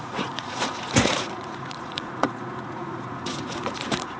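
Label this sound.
handling noise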